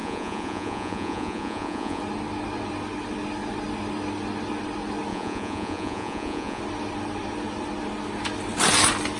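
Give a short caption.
Model 50B single-clamp perfect binding machine idling with a steady hum.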